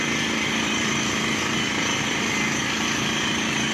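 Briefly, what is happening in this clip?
Truck-mounted down-the-hole water well drilling rig at work: its engine and air compressor run steadily while compressed air blasts rock dust and cuttings out of the borehole, with a fast, even pulsing of the hammer underneath.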